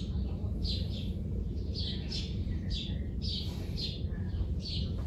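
A bird chirping repeatedly, short high chirps about twice a second, some in quick pairs, over a faint low steady hum.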